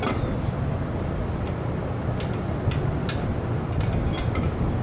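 Hand tools clicking against an aircraft engine's metal fittings: a few sharp, irregular clicks over a steady low background hum.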